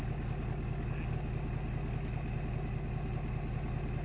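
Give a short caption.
Vehicle engine running steadily.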